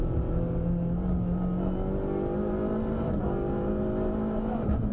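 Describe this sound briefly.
Citroën Saxo rally car's four-cylinder engine heard from inside the cockpit at full stage pace, loud and continuous. Its pitch climbs under acceleration and drops at gear changes and lifts, over and over, as the car drives the stage.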